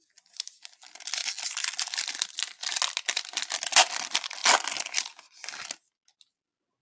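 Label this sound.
card pack wrapper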